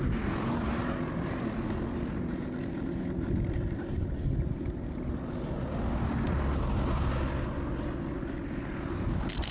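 Bicycle riding along a paved trail, heard from a bike-mounted camera: steady wind on the microphone and low tyre-on-pavement rumble, with road traffic swelling past twice. About nine seconds in, a run of sharp rattling clicks starts.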